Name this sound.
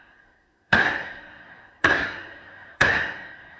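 pistol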